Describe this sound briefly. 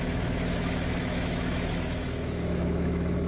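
Steady drone of the T-28 Trojan's piston engine and propeller, heard from inside its cockpit.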